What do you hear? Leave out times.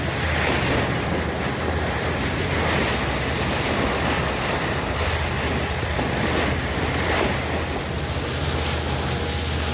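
A boat's engine runs with a steady low drone.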